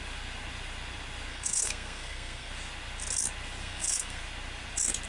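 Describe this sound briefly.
Scissors snipping through frayed hessian (jute) fringe.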